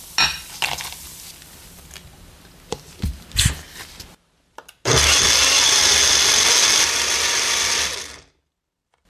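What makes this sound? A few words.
blender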